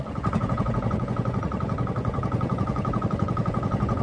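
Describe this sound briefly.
Fishing boat's engine running steadily again after its breakdown, which the crew put down to an airlock and moisture in the fuel tank.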